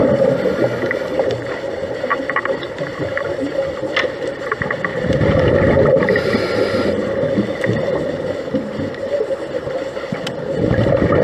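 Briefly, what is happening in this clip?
Scuba regulator breathing heard underwater.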